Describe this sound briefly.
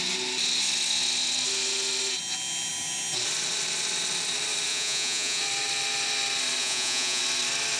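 ACMER Ascarva 4S desktop CNC router.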